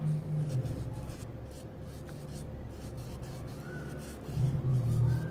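Flat paintbrush stroking and dabbing paint onto a rubber mat: repeated soft, scratchy brushing strokes at an uneven pace.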